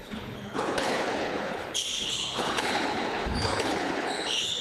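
Squash rally: several sharp cracks of the ball off rackets and the court walls, with shoes squeaking on the wooden court floor around the middle and near the end, and a low thud of a lunge about three and a half seconds in.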